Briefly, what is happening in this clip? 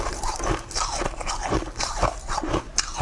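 Frozen ice cake being bitten and chewed close to the microphone: a dense, irregular run of crisp crunches.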